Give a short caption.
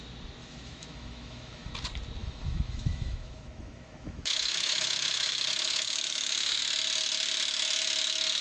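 A cordless power tool run on the boat trailer's steel frame.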